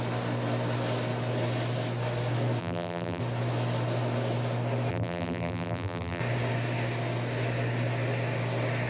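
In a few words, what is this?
roll former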